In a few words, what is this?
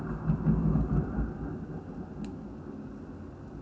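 thunder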